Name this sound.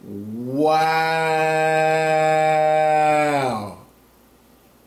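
man's voice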